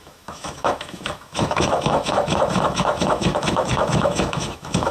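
Plastic oarlock cap being screwed down by hand over an aluminium oar: a few light clicks, then about three seconds of quick rubbing and ticking, ending with a click.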